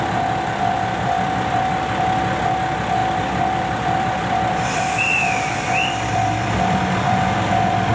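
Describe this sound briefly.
JR West KiHa 120 diesel railcar departing: a level-crossing warning bell rings in a steady repeating tone throughout.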